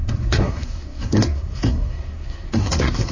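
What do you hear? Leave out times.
A heavy, rusted steel barbecue grill being shoved and slid onto a trailer: irregular metal knocks, clanks and scrapes as it is worked into place.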